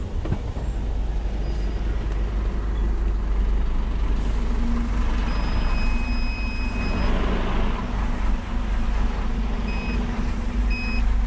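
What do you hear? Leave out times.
Scania R450 lorry on the move: a steady low rumble of its six-cylinder diesel engine and road noise.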